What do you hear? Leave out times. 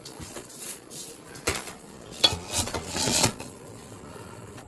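A cooking utensil scraping and knocking against cookware in scattered short strokes.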